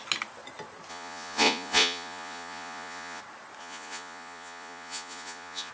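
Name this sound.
egg cracking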